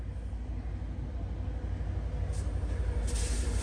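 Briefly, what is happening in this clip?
Sound Transit Sounder commuter train passing close by.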